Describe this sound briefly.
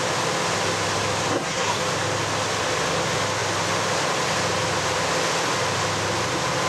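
A tour boat's engine running steadily: a low hum with a faint steady higher whine, over a haze of wind and rushing water.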